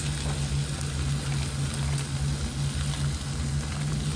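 A pot of green beans boiling on the cooktop: a faint bubbling hiss over a low, pulsing hum, with a few light clicks.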